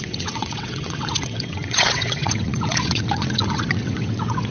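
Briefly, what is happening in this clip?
Fish wriggling and splashing in shallow muddy water.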